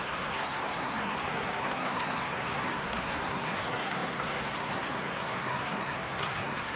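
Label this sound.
background noise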